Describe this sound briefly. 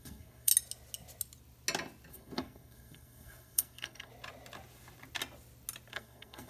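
Hand tools (a socket ratchet and wrench) clinking and clicking on the metal bolt and flange nuts of a John Deere meter roller, with scattered sharp knocks as tools are set down and fitted.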